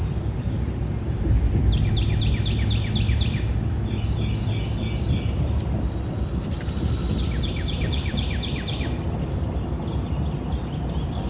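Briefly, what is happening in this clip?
Riverside ambience: a steady high-pitched insect drone over a low steady rumble.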